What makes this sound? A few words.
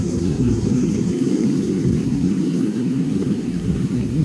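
rumble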